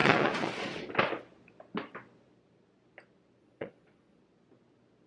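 A second of rustling handling noise, followed by a few scattered light knocks and clicks as things are moved about.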